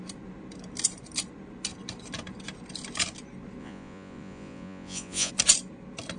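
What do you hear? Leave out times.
Light, irregular clicks and clinks of small metal shutter parts on a Wagoflex camera being worked loose and handled.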